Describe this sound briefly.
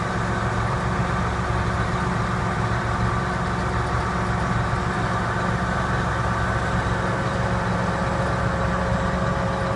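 A John Deere 8310R tractor's 9.0 L six-cylinder diesel idling steadily.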